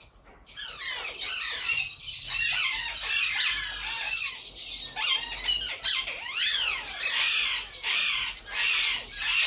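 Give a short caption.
A flock of Alexandrine parakeets squawking continuously, many short calls falling in pitch and overlapping one another.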